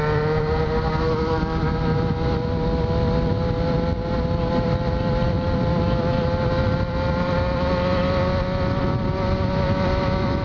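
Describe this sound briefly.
Yamaha XJ6 600 cc inline-four motorcycle engine running under way, its pitch rising slowly and steadily as the bike gains speed, over a low rumble of wind and road noise.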